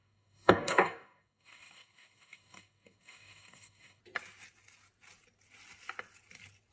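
A loud double knock about half a second in. Then hands toss sliced apples with sugar and cinnamon on a ceramic plate: soft, irregular shuffling of the slices with a few sharp clicks.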